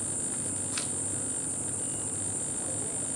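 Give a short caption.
Steady, unbroken high-pitched chorus of night insects such as crickets.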